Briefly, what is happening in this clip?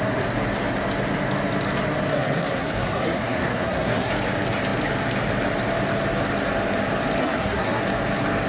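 Industrial flake ice machine running steadily: a constant machine hum and rushing noise with a held mid-pitched tone.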